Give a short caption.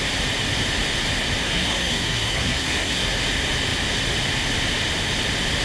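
Mountain river in spate, fast white water rushing in a steady, even roar.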